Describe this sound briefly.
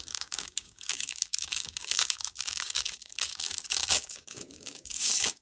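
Crinkling and tearing of a 2020 Topps baseball card pack's wrapper, mixed with the rustle of the cards being handled.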